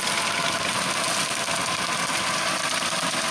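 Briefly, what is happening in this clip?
Fendt 720 Vario tractor's six-cylinder diesel running steadily under load while pulling a rear-discharge muck spreader, with a fast rattle from the spreader's beaters flinging muck. The sound grows steadily louder as the rig comes nearer.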